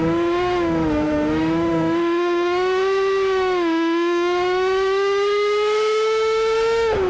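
Micro sprint car's engine at high revs heard from the cockpit, loud and distorted. The pitch climbs steadily as the throttle is held, dips briefly a few times, and drops sharply near the end as the throttle is lifted.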